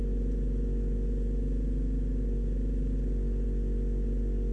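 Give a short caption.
Workshop machinery running steadily: a loud, unchanging motor drone with a deep hum and several steady tones above it.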